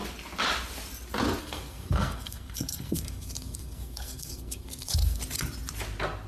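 A plastic spool of clear fishing line being handled and unwound at close range: irregular small clicks and knocks, about nine in all, the loudest a dull thump about four and a half seconds in.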